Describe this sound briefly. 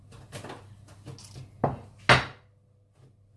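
A ceramic baking dish holding a loaf of bread set down on a wooden butcher-block board.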